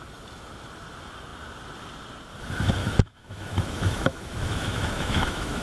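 Sea surf washing against rocks, with wind buffeting the microphone. After a brief gap about three seconds in, the sound is louder, with wind rumble and several sharp knocks from hands handling the fishing rod and spinning reel next to the microphone.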